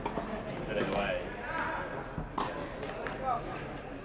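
Tennis racket striking the ball on a spin serve about a second in, followed by another sharp hit around two and a half seconds, with faint voices in the background.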